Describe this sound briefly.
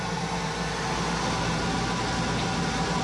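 Laser cutter running while it cuts acrylic sheet: a steady hum under an even rush of air.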